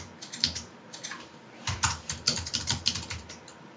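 Keystrokes on a computer keyboard: a few scattered key clicks in the first second, then a quick run of typing from about two seconds in that stops shortly before the end.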